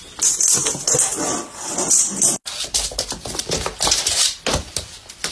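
A run of sharp clicks and knocks from cats scrambling and batting a small ball on a wooden floor, with a brief silent break about two seconds in.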